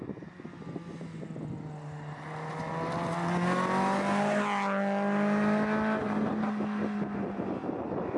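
Renault Clio rally car accelerating hard towards the microphone, its engine note climbing steadily. It passes close about five seconds in, where the pitch bends as it goes by, then it carries on at full power and backs off about seven seconds in as it pulls away.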